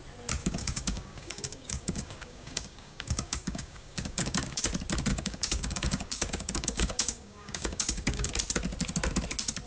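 Typing on a computer keyboard: irregular runs of key clicks, with a short pause about three-quarters of the way through.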